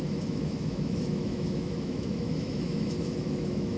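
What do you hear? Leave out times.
Cabin noise inside a jet airliner on the ground with its engines running: a steady low rumble with two steady hum tones over it.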